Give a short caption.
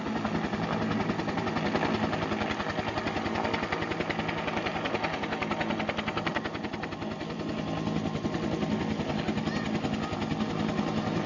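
Military helicopter flying low and setting down, its rotor blades chopping rapidly over a steady engine drone.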